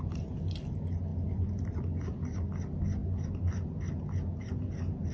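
A cat chewing something crunchy: a quick run of small crunching clicks, about four or five a second, over a steady low hum.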